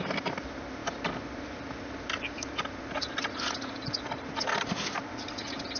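Scattered light clicks, taps and paper rustles as a stack of paper is nudged and squared up between clamped wooden press boards, with a cluster of louder clicks about four and a half seconds in.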